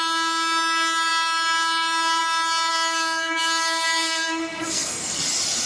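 A WAP-5 electric locomotive's horn sounds one long, steady blast as the train approaches. The blast breaks off about four and a half seconds in, leaving the noisy rush of the oncoming train.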